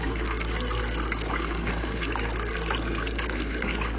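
Cocktail poured from a shaker into a martini glass in a thin, steady stream, trickling and splashing into the drink.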